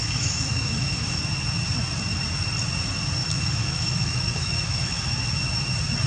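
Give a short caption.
Steady low outdoor rumble with a constant thin high-pitched whine over it; no animal calls stand out.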